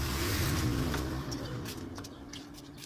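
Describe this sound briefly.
A motor vehicle passing on the road.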